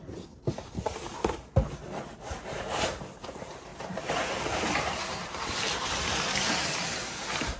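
Cardboard shipping box being handled, with a few light knocks and scrapes, then brown kraft packing paper rustling and crinkling steadily from about halfway through as it is pulled out of the box.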